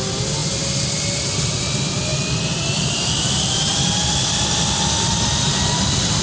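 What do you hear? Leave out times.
Airbus A319's twin jet engines spooling up to takeoff thrust.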